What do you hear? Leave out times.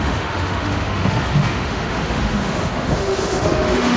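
City street traffic: a steady wash of bus, taxi and car engines and tyres.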